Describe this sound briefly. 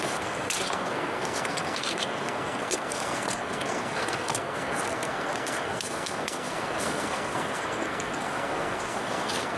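Wooden branches knocking and clicking against the poles of a stick shelter frame as they are fitted into place.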